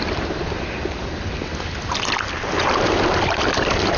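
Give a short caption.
Water sloshing around a hunter's legs in flooded timber.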